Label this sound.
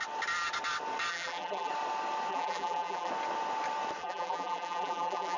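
power tool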